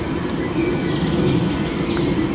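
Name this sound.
animal calls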